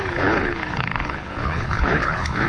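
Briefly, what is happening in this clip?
Yamaha YZ250F single-cylinder four-stroke motocross engine under hard riding, revving up and down again and again as the throttle is worked through the corners and jumps.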